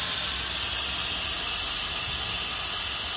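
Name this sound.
fog machine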